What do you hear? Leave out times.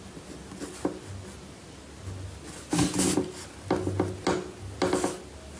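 Ballpoint pen writing on lined paper.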